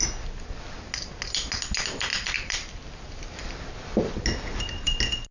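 Metal spatula stirring inside a small glass beaker, a quick run of light clinks and scrapes of metal against glass, in two spells; the sound stops abruptly near the end.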